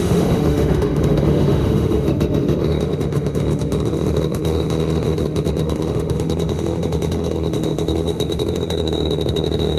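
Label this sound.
motorcycle engine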